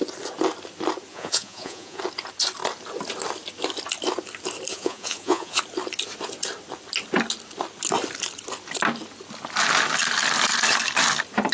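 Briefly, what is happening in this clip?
Close-miked chewing with many wet mouth clicks, as mouthfuls of rice and side dishes eaten by hand are chewed.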